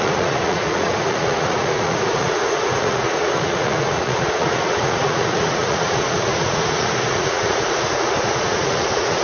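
Steady rushing of a waterfall at a constant, even level.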